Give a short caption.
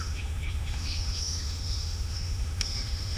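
Several wild birds chirping and calling over one another in bushland, with short repeated high chirps and a couple of brief lower trills.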